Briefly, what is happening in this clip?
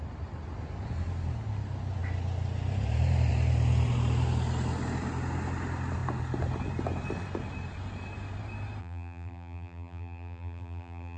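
Road vehicles driving over the level crossing, their tyres and engines rumbling as they pass.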